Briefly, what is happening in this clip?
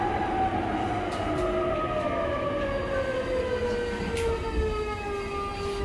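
Electric commuter train braking into a station, heard from inside the car.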